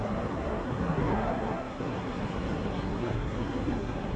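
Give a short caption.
Ocean surf washing steadily on the beach, with wind rumbling on the microphone.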